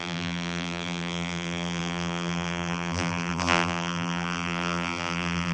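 Steady low hum of an engine running in the background under an even hiss, with a short rushing noise a little past halfway.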